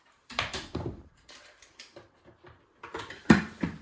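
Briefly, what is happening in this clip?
Irregular plastic clunks, rattles and knocks from a Bosch bagless vacuum cleaner's clear dust container being set down on the floor, handled and fitted back into the switched-off machine.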